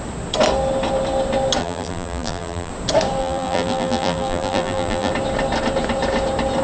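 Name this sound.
brake lathe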